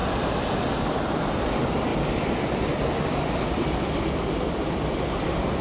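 The New Athos waterfall in full flow: a large volume of water pouring over its stone wall, a loud, steady rush.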